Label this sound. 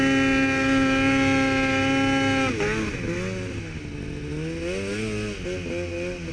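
snowmobile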